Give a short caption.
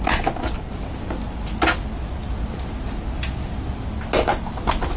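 Small screwdriver turning and clicking in the screws of a plastic laptop bottom panel as they are backed out, with scattered light clicks and taps.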